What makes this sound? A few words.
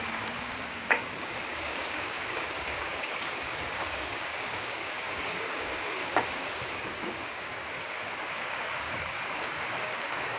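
rain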